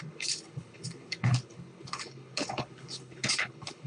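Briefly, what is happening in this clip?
Cardboard memorabilia boxes being handled and moved on a table: scattered clicks, taps and rustles.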